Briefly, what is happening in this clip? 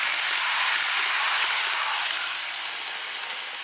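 KATO model trains, a 383 series Wide View Shinano and a 381 series Panorama Shinano, running on elevated track: a steady rolling hiss of wheels and motors.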